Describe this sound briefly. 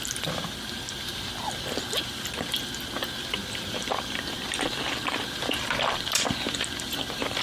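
Close-miked mukbang eating sounds: wet chewing and mouth smacking over big mouthfuls of spaghetti, with many small clicks and a few louder slurps.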